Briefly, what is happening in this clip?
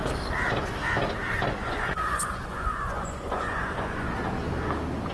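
Crows cawing, a string of short harsh calls, with a few sharp knocks between them.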